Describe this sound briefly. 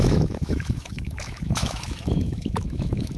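Water sloshing and bubbling around a woven basket of freshly caught fish as it is dipped into shallow water.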